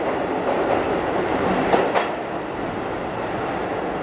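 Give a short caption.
Keisei 3600 series stainless electric train running through an underground station, a steady rumbling rush with a few sharp clicks from the wheels.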